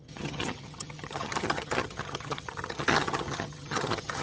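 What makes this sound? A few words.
plastic bag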